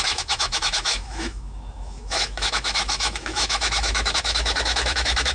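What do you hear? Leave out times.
Quick repeated scraping strokes of a hand file on a carved wooden stick topper, as the rough shape is hand-finished.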